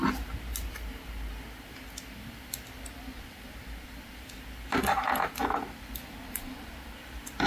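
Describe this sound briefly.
Plastic action figure being handled and posed: faint clicks and scrapes of its joints and small plastic rifle in the fingers, coming in clusters with quiet stretches between.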